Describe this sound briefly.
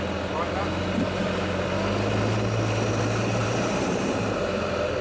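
Land Rover Discovery 1's 300Tdi turbo-diesel four-cylinder engine running at low revs as the truck crawls over rocks, the revs rising and falling with the throttle.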